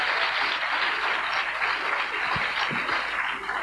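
Live audience applauding: dense, steady clapping that holds at an even level throughout.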